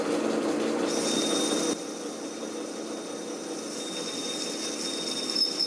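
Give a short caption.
Metal lathe running with its tool taking a light blending cut on a welded clutch hub.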